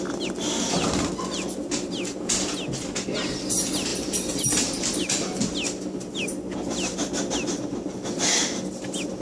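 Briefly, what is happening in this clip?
Baby robins giving short, thin peeps scattered through, over soft clicks and rustling from the feeding syringe and towel being handled.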